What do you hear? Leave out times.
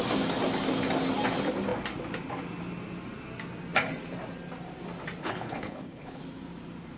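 Kobelco SK125SR-3 hydraulic excavator's diesel engine running under load with hydraulic whine as the machine turns on its steel tracks and works its boom and arm.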